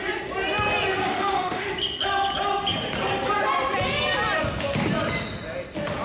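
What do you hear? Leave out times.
A basketball bouncing and dribbling on a hardwood gym floor during live play, echoing in a large gymnasium, with players' and onlookers' shouts mixed in.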